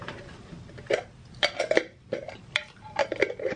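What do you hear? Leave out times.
Cutlery and dishes clinking and knocking on a table in short, scattered strokes.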